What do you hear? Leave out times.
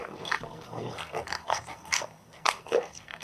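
A French bulldog eating from a bowl: a steady, irregular run of short chewing and mouth smacks.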